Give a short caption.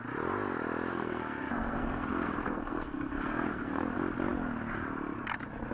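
MRF 140 RC pit bike's 140 cc single-cylinder four-stroke engine running under load on a rough trail.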